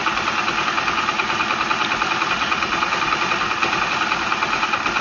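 Hero Honda Splendor's single-cylinder four-stroke engine idling steadily, its idle turned down to just above stalling while the carburettor's air-fuel mixture screw is fine-tuned.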